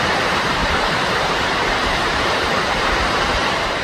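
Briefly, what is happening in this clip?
Steady rushing of a waterfall plunging down a cliff face.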